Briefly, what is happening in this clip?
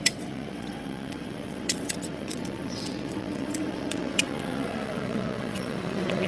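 Small metal compressor valve parts clicking and clinking as they are handled and set onto the valve plate.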